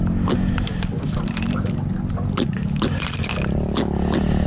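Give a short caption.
Irregular sharp clicks and taps of metal fish-grip pliers and pliers against a popper lure's hooks while a caught fish is unhooked, over a steady low rumble.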